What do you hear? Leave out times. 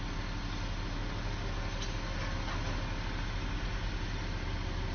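Heavy truck's diesel engine running steadily, heard from inside the cab, with an even low hum and no change in pitch.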